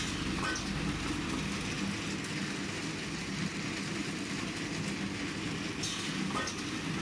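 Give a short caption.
Automatic paper straw multi-pack wrapping machine running with a steady mechanical hiss and hum.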